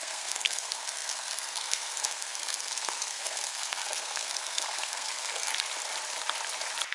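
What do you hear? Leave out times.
Steady rain falling on grass and ground, a soft hiss full of small drop ticks.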